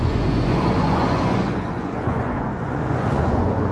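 Street traffic noise: vehicles driving past with a steady rush of road noise that swells twice.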